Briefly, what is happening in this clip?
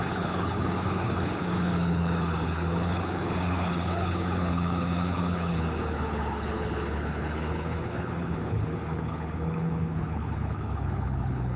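Kubota M6040SU tractor's diesel engine working under load while pulling a rotary tiller through wet paddy mud.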